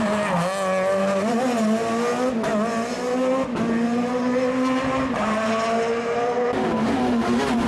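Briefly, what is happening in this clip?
Rally car engine at full stage pace, its revs climbing and falling again and again through the gears, with two deep drops in revs as it slows for corners.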